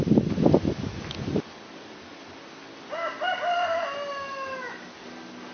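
A rooster crowing once, one drawn-out call of nearly two seconds that falls slightly at the end.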